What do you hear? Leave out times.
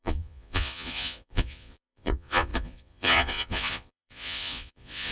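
Kitchen knife chopping and slicing on a wooden cutting board.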